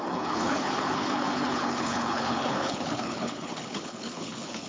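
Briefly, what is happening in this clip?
A few sharp clicks as the rebuilt battery pack is seated in a Greenworks 40 V cordless electric lawn mower.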